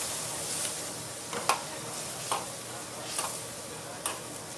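Stir-frying in a wok: a metal spatula knocks against the pan at an even beat, a little faster than once a second, over a steady sizzle.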